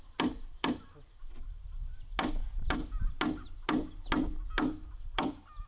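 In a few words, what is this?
hammer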